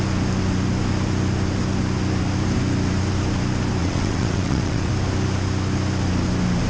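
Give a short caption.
Sea-Doo Fish Pro personal watercraft's Rotax three-cylinder engine running under way, with wind and water noise.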